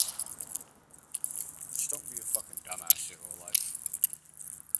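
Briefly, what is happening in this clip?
Irregular light clicks and rattles right at the phone's microphone as it is handled and moved, over a low steady hum.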